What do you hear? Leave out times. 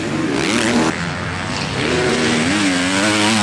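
Husqvarna MX2 motocross bike engine revving up and down through corners, its pitch rising and falling with the throttle.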